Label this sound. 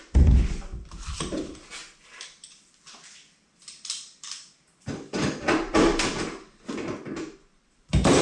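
cordless drill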